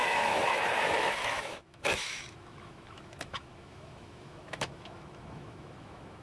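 Power saw cutting through the sheet-metal door, running steadily and then stopping about one and a half seconds in. A sharp clank follows just after, then a few faint clicks.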